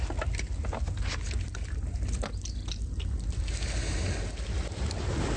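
Wind buffeting the microphone as a steady low rumble, with scattered light clicks and knocks.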